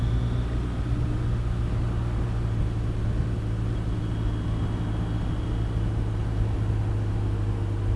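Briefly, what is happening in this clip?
Motorcycle engine running steadily at road speed under wind and road noise.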